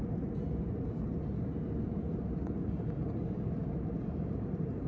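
Jet airliner cabin noise heard from a window seat: a steady, deep rush of engines and airflow, mostly low in pitch.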